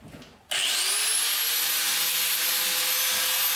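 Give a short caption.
A few knocks and handling clatter.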